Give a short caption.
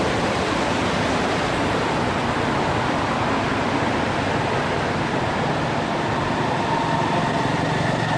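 Steady outdoor background hiss with no clear source.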